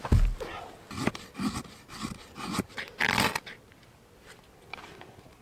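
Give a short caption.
Footsteps on a forest floor of leaf litter and twigs while sticks are handled, with two sharp knocks of wood.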